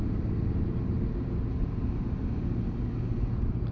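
Motorcycle engine running steadily at low speed, a low, even rumble picked up by a camera mounted on the bike.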